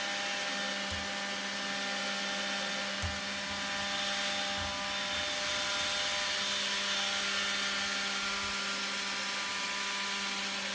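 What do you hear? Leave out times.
Makita stick vacuum cleaner running steadily, a constant motor whine over the rush of air at the nozzle, with a few soft low knocks now and then.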